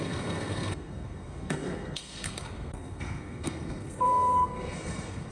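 A coffee machine pouring, then a few sharp clicks. About three and a half seconds in, an OV-chipkaart check-in reader gives one short, steady, high beep as a card is held against it, registering the check-in. Near the end a low rumble starts, from a moving escalator.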